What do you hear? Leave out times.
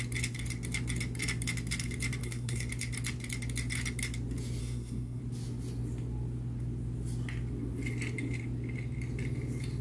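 Small plastic-and-metal toy mechanism clicking rapidly and evenly as the wheels of a Matchbox Superfast No. 73 Weasel diecast toy are turned; this is the Rola-matics gearing that turns the turret.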